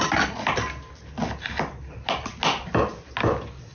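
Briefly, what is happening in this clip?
A knife cutting raw lamb on a wooden chopping board, the blade knocking the board at an irregular pace.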